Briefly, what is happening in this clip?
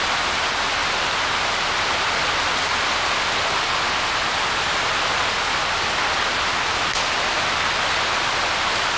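Steady rush of a fast-flowing mountain creek.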